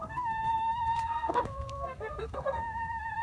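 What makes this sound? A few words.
chicken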